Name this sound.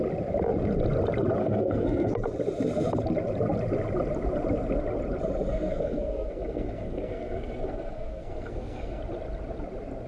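scuba bubbles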